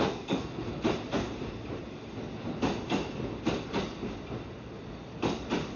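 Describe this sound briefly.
Kintetsu electric train running past the platform, its wheels clacking over rail joints in quick pairs and groups of beats over a steady rumble.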